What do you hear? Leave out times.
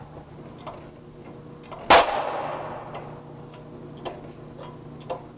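Hydraulic shop press being pumped to push an old rubber lower control arm bushing out of its steel bracket, a BMW E46 'lollipop'.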